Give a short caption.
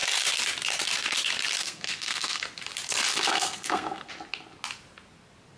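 Blind box packaging crinkling as it is unwrapped by hand.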